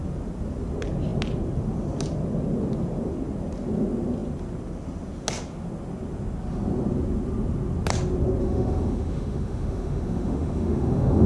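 Wind buffeting the microphone as a steady low rumble, with a handful of sharp clicks on top, the two loudest about five and seven and a half seconds in.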